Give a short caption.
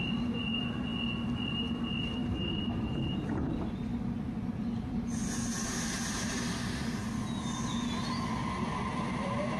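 Waratah electric suburban train departing.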